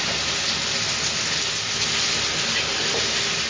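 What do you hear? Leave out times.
Fried rice sizzling in a wok: a steady hiss with a low hum underneath.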